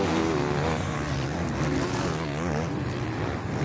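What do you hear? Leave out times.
Motocross bike engines revving hard, the pitch rising and falling again and again as the riders accelerate and back off around the dirt track.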